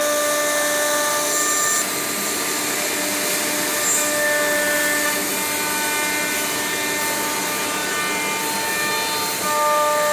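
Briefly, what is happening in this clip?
CNC router machining a cabinet board.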